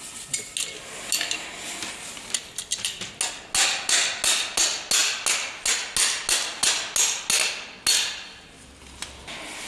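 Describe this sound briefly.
Hammer blows on a long threaded rod screwed into an electric scooter's folding mechanism, knocking the part out.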